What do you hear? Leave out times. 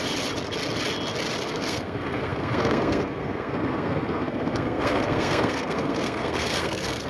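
Wind buffeting the microphone of a phone carried on a moving motorcycle at road speed, loud and gusty, with the motorcycle's engine and tyre noise mixed in underneath.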